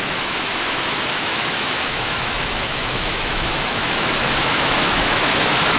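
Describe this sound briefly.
Small waterfall rushing.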